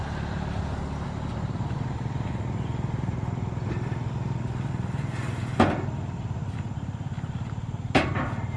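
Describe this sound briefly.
Kubota DC-95 GM combine harvester's engine running steadily.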